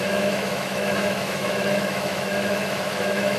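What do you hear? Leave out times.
Hotpoint 9530 washing machine in its distribution-and-drain stage.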